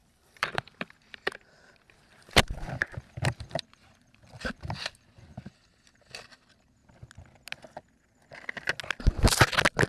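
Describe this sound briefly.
Irregular rustling and crackling of dry leaves, grass and twigs with scattered sharp knocks, as someone moves and handles things in brush.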